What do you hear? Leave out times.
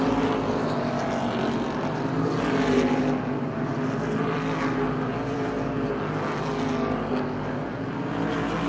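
Race cars' engines running at racing speed as a pack laps the track.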